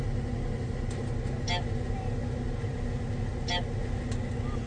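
Combine harvester's engine running steadily as the machine is driven, a low rumble with a faint steady whine above it. A short, sharp chirp repeats about every two seconds.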